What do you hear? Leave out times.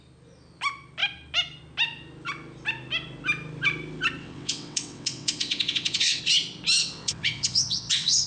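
Long-tailed shrike singing a fast stream of short, sharp chattering notes.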